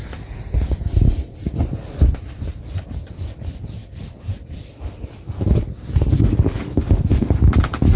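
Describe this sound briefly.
A hand rubbing, pressing and patting the inflated vinyl skin of a PuffyPaws Gen 3 inflatable wolf.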